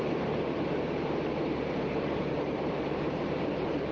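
Propeller aircraft engines making a steady drone with rushing air noise, at an even level throughout.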